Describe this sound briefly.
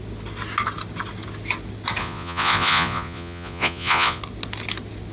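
Close handling sounds.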